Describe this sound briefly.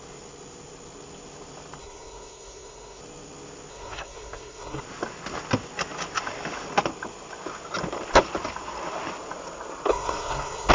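Inside a stopped car's cabin with the engine idling: a run of knocks and rustles.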